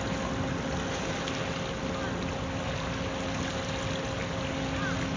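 Car carrier's engines droning steadily across the water, a low rumble with a constant hum in it, with wind on the microphone.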